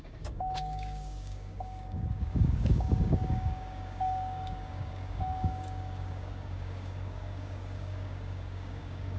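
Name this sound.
truck engine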